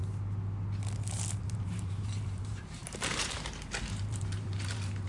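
A steady low electrical hum that breaks off for about a second near the middle and then comes back, with light crinkling and clicking handling noises over it.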